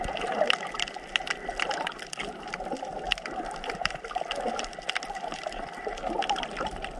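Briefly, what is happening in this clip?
Underwater sound picked up by a submerged camera on a coral reef: a steady watery hiss laced with dense fine crackling.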